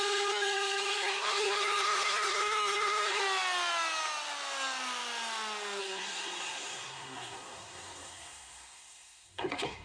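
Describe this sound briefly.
Electric plunge router switched on and running at a steady speed while routing a hinge mortise into the door edge through a template jig.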